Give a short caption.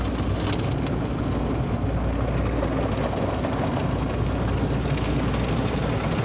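Automatic car wash heard from inside the car: water spray drumming on the windshield and body over the steady rumble of the wash machinery.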